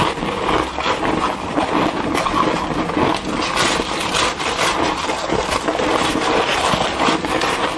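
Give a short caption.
Ice being crunched and chewed close to clip-on microphones: a dense, continuous run of crackling crunches and sharp clicks from two eaters at once.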